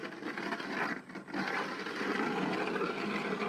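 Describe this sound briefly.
Excavator-mounted auger drilling a foundation hole through rock, its flights grinding and crunching through broken rock slabs.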